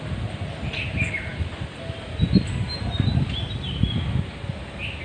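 Several short, high bird chirps, each falling slightly in pitch, scattered over an uneven low rumble.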